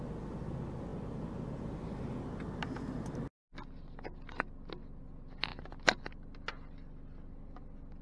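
Steady low hum inside a car. After a brief cut, a quieter hum carries scattered clicks and taps, the loudest about five and a half seconds in, as fingers handle the dash camera.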